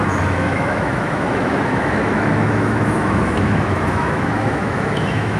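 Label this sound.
background noise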